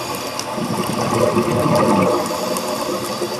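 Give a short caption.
Scuba diver breathing through a regulator underwater, heard through the camera housing.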